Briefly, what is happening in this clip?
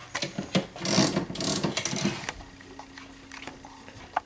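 Scattered mechanical clicks and a few short rattling runs from a 1968 Royal 440 manual desktop typewriter's carriage and platen being worked by hand.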